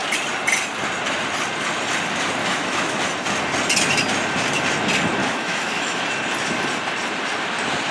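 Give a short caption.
CN freight train's autorack cars rolling past: a steady rumble of steel wheels on rail with irregular clicks and clanks as the trucks cross rail joints.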